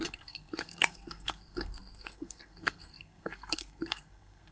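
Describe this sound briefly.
Crispy fried chicken being bitten and chewed close to the microphone.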